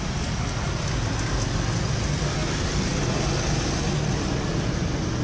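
Steady road traffic noise from cars and motorcycles passing on a busy multi-lane road close by.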